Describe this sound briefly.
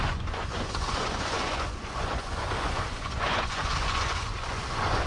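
Wind rushing over the microphone as a skier descends at speed, a steady low rumble.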